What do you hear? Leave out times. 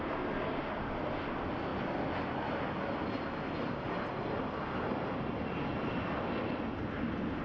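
Jet engines of a Boeing 757 at climb power as the airliner departs: a steady, continuous jet roar.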